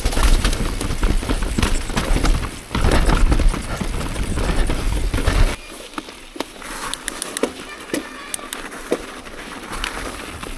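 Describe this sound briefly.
Electric mountain bike riding down a rough dirt trail: a loud rumble of tyres on dirt and roots with the bike's chain and frame clattering.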